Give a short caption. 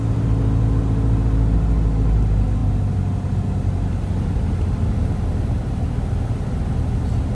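Cabin noise of a 1952 Piper PA-22 Tri-Pacer in flight, heard from inside the cockpit: its single piston engine and propeller run steadily under a rush of airflow.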